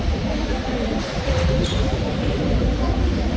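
Background murmur of distant voices over a steady low rumble.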